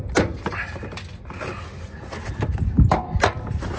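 Plastic door sill trim panel of a Toyota Tundra being pried up by hand, its retaining clips popping loose in sharp snaps: two near the start and a quick cluster of three about three seconds in.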